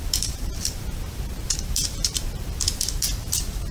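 Calculator keys being pressed: a faint, irregular run of about ten light clicks.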